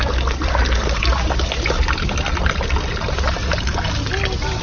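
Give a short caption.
Water trickling steadily from a bamboo spout into a stone water basin, with voices in the background.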